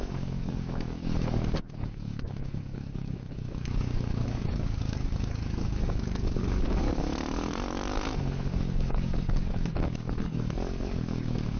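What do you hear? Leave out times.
2009 KTM 450 single-cylinder four-stroke dirt bike engine running under changing throttle, its revs rising and falling.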